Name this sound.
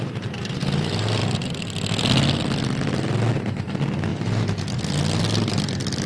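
car engine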